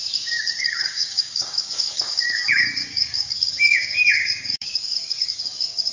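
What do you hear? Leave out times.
A steady, high-pitched insect trill, faint and unbroken.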